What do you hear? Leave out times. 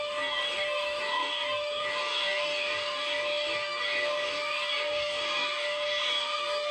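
MTH RailKing Union Pacific Big Boy model steam locomotive's onboard sound system playing a steady steam hiss while the engine stands.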